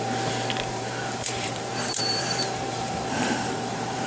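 Two small, sharp metallic clicks about two-thirds of a second apart, the second with a brief high ring, from a hex key and knob being worked on the front panel of a Tektronix 7A29 plug-in. A faint steady hum runs underneath.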